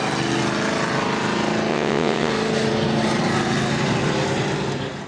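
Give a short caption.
Several racing stock car engines running hard on the track, loud and steady, with more than one engine pitch heard at once.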